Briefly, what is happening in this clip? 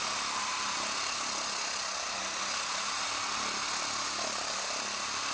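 Electric core drill running steadily as its water-fed core bit grinds into concrete.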